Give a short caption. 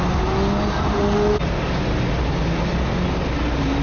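Heavy truck diesel engines running, their pitch slowly rising and falling as they are revved.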